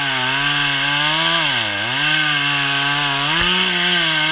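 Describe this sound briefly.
Small top-handle chainsaw running at high revs, its pitch repeatedly dipping and recovering as it bites into a coconut palm trunk.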